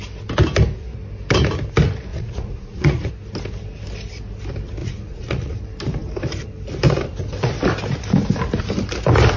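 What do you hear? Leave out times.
Small paper milk cartons being lifted out of a cardboard case and set down one by one in a clear plastic organizer bin.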